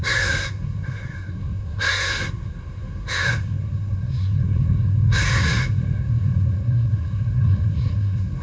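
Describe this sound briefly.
Crow cawing: two runs of short, harsh caws, each caw dropping in pitch.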